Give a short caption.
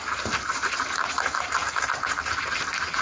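Guinea pigs munching fresh greens: a faint, fast, steady crunching and nibbling with a few louder crunches.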